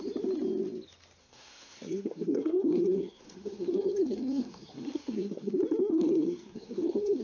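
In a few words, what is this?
pigeon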